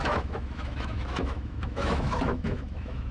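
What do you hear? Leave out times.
Scrap pieces being handled and checked for metal type, plastic, tin or aluminum: a run of knocks, clicks and scrapes, with a low steady rumble underneath.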